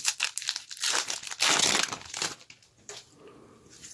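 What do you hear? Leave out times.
A Topps XFL trading card pack being torn open.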